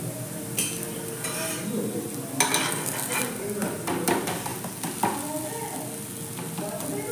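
Thalipeeth flatbread sizzling on a flat griddle while a metal spatula scrapes and taps against it. Hands pat dough flat on a plastic sheet at the start.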